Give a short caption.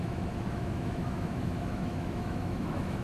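Outdoor unit of an LG system air conditioner running: a steady low drone with a faint steady hum above it.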